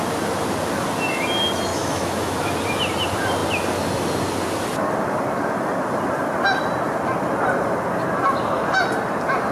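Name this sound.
bird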